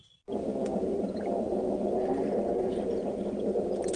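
Steady, low background noise with no clear events, starting after a brief dropout to silence: room tone.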